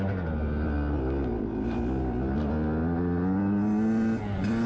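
Dirt bike engine revving under throttle on board, its pitch climbing steadily for about four seconds, then dropping briefly near the end before picking up again.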